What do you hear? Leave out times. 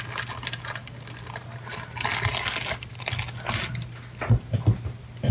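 Clear plastic zip-top bag being pulled open and crinkled as slime is taken out of it.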